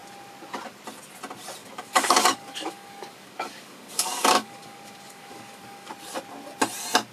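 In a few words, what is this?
cordless screwdriver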